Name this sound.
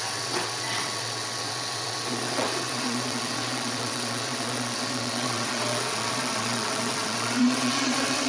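electric motor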